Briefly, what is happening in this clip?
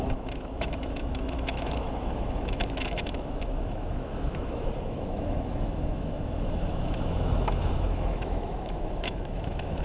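City road traffic, with cars passing steadily.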